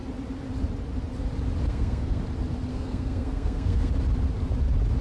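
Snowstorm wind: a steady low rumbling blow with a faint low hum in it, swelling in gusts a couple of times from about one and a half seconds in.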